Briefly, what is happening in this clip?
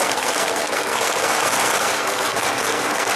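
Large crowd applauding steadily and without a break, with a faint held note sounding beneath the clapping.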